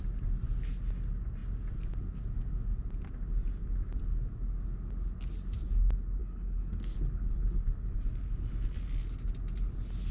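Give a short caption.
Land Rover driving slowly off-road: a steady low engine and tyre rumble.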